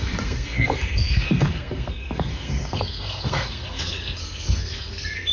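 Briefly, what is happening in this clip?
Dense chorus of songbirds chirping and trilling.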